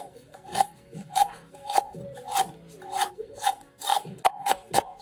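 Cleaver slicing fresh ginger root on a wooden chopping block: a steady series of crunching cuts, each ending in a knock of the blade on the wood, about one and a half a second and quickening near the end.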